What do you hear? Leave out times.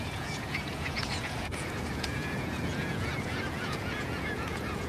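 A flock of waterbirds calling, with many short calls overlapping into a steady chorus.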